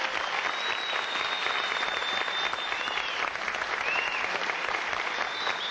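Studio audience applauding with dense, steady clapping, and high, long whistles from the crowd above it.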